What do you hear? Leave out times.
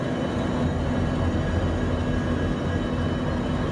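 WDG4 diesel locomotive's two-stroke V16 engine idling steadily.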